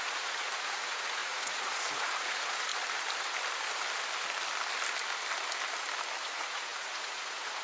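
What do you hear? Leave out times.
Heavy rain falling on a stream's surface: a steady, dense hiss with the odd sharper drop ticking through.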